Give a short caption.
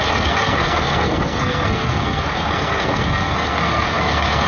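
Heavy dump truck's diesel engine running steadily, with a low hum and a steady higher whine.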